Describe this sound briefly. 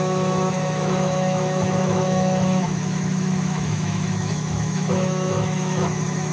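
Comgrow Robo CNC router engraving aluminium plate: the spindle motor hums steadily as the engraving bit cuts, while a higher whine comes and goes as the axes move the bit between strokes.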